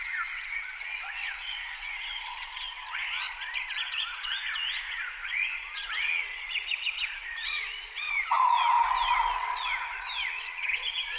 Warburg Nature Reserve, Henley-on-Thames, UK - Before the Dawn Chorus and beyond. Part 1
I made a similar recording in the same spot a year ago and wanted to compare the two bearing in mind the C19 lockdown. There are hardly any planes and the roads are a lot quieter. Sony M10